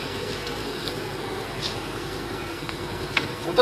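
A motor vehicle engine idling steadily, with a short loud sound just before the end.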